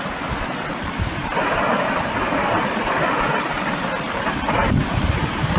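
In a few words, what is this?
background noise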